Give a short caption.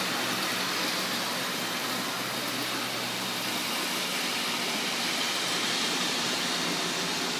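O scale model trains running on the layout's track: a steady, even rumble of wheels and motors.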